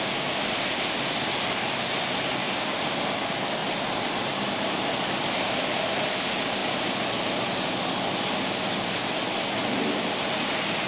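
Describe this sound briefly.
Rotary bottle-filling machine running as it fills bottles of amber liquid, heard as a steady noise with no rhythm.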